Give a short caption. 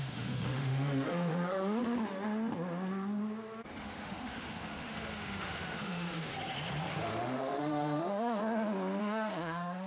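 Rally car engines revving hard through a tight junction, two cars one after the other, each engine's pitch climbing and dropping again and again with lifts and gear changes.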